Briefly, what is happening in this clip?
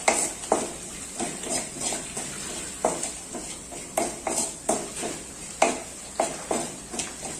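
A steel spoon clinking a few times against a metal kadai, one clink much louder than the rest.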